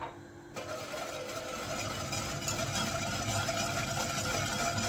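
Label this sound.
whisk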